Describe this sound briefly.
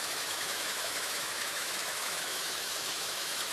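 Small waterfall splashing down over rocks, a steady rushing hiss.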